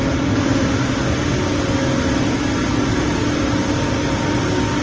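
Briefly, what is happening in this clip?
Steady electrical and mechanical hum of a powered-up OMV MAV 420 CNC bed-type milling machine: a low drone with a fainter higher tone over an even hiss, slowly swelling and fading a little.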